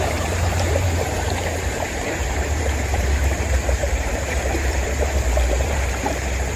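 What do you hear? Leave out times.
Shallow creek water running over a riffle, a steady rushing hiss. A very low rumble comes and goes underneath it.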